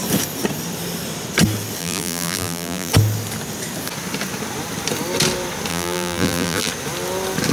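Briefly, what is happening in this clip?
Hoe blade chopping into dry, stony soil while a hole is dug.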